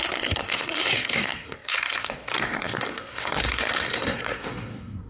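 A Lifebuoy soap bar's printed wrapper crinkling and crackling as hands peel it off the bar, in quick irregular crackles that stop a little after four and a half seconds in.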